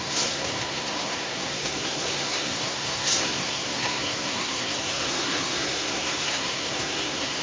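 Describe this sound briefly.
Sergiani Bürkle door-blank press line running, a steady industrial machine noise with faint steady hum tones. Several short sharp hisses and clicks break through it.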